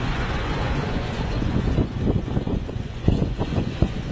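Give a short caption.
Motor vehicle engines running steadily.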